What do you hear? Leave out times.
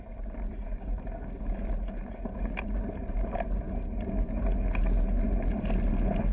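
Mountain bike riding fast down a gravel and dirt trail, heard through the rider's action camera: steady rumble of tyres on the trail and the bike rattling, with wind buffeting the microphone and a few sharp knocks from bumps.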